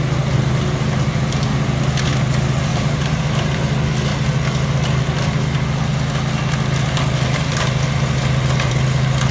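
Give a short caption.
Husqvarna riding mower's 24-horsepower Briggs & Stratton engine running steadily under load, driving a 42-inch snowblower attachment that chews up and throws snow. Scattered sharp clicks run over the steady engine drone.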